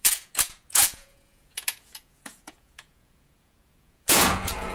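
A few loud metallic clacks from the action of an AKSA T12 12-gauge shotgun as it is handled and readied, then a single 12-gauge shot about four seconds in, fired in semi-automatic mode. The shot rings on with a long decay in the small range room.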